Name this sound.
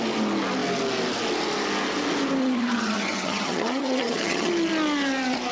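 race car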